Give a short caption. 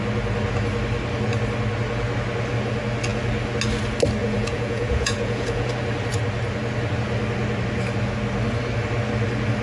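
Steady low electrical hum, like a kitchen appliance or fan running, with a few scattered sharp clicks and knocks.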